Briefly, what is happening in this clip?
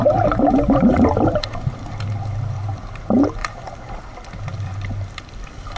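Muffled underwater sound from a diver's camera: gurgling and bubbling over a low hum.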